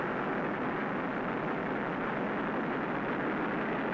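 A steady rushing noise with no pitch to it.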